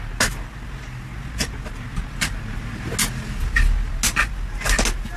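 Cardboard packaging being handled and knocked about, boxes and cardboard tubes, giving about nine sharp taps and clicks at irregular intervals.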